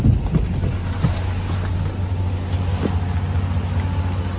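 Chevy 2500HD pickup engine idling, a steady low hum heard from inside the cab, with a few light knocks near the start.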